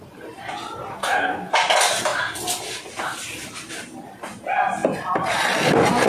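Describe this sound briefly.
Kitchen handling noises, with pots and utensils being moved about on a counter.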